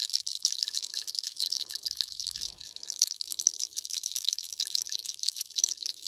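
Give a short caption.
Hands massaging the head, face and neck, with hair and skin rubbing close to the microphone.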